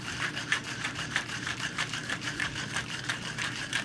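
Cocktail shaker being shaken hard, its contents rattling against the tin and glass in a fast, even rhythm of about six strokes a second.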